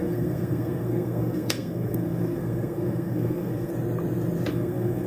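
Steady low hum with two sharp clicks, about one and a half seconds in and again about four and a half seconds in, from long fingernails tapping as a paper sticker is pressed onto a planner page.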